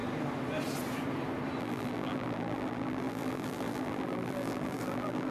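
Steady machine drone with a constant low hum, and indistinct voices in the background.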